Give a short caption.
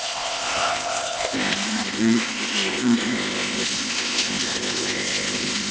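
Vacuum cleaner running steadily, with the crunchy crackle of confetti and grit being sucked up off a shag rug.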